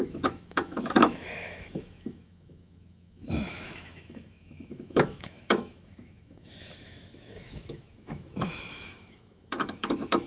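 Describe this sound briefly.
Scattered metallic clicks and light knocks of an Allen key turning a tailgate ball stud out of a pickup's tailgate.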